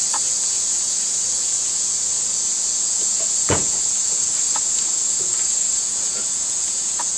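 Steady, high-pitched insect chorus, a continuous buzz, with one sharp click about halfway through.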